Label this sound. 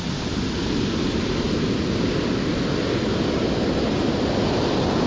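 ocean waves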